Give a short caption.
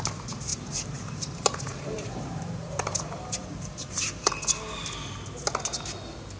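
Tennis ball struck back and forth in a long baseline rally.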